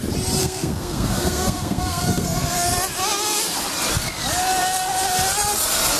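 Radio-controlled model racing cars lapping the track, their motors giving a high-pitched whine that rises and falls in pitch as they speed up and slow down.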